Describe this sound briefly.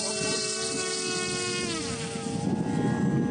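Radio-controlled biplane's motor and propeller running overhead as a steady pitched hum with several overtones.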